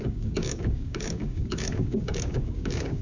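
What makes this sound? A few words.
ratchet wrench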